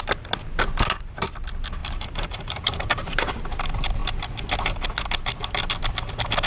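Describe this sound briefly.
Hand tools working small screws out of a garage door opener's metal bearing plate.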